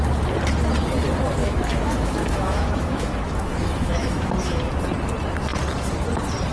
Wagner St, Windhoek, Namibia - In front of the kiosk